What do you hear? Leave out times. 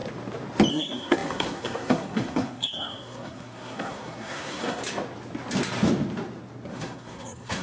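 Hurried footsteps on a hard, polished school-hallway floor, echoing down the corridor.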